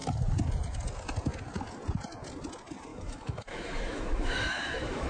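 Scattered knocks of footsteps and goat hooves on stony ground. About three seconds in it changes abruptly to a steady rustling ambience.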